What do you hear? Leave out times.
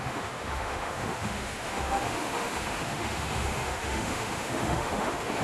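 Heavy rain pouring down in a storm.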